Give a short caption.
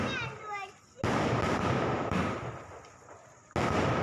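Aerial fireworks bursting overhead.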